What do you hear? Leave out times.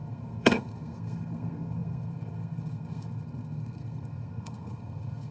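Knife handling while trimming a raw brisket on a plastic cutting board.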